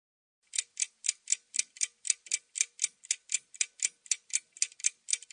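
Clock ticking quickly, about four ticks a second, starting about half a second in.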